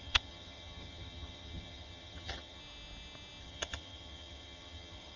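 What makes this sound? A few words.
hum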